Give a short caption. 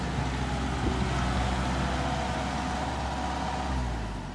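Kubota DC-105X combine harvester running while harvesting rice: a steady diesel engine drone with the hiss of the working machine.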